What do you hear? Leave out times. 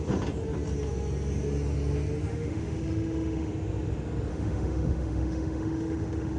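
Caterpillar 320 hydraulic excavator running steadily, its diesel engine and hydraulics giving a constant drone with a held hum as the bucket is moved over the slope.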